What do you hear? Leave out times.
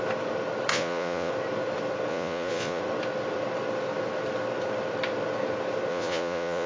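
Steady machine hum with a held tone throughout, like a fan running, and over it a dozen or more scattered sharp clicks. The clicks fit the plastic parts of a Samsung Galaxy Tab 3 being pushed and snapped back together after a front glass replacement.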